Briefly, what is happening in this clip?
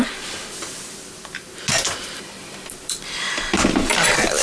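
A person eating fried chicken nuggets: close-up chewing with irregular crunches and small clicks throughout.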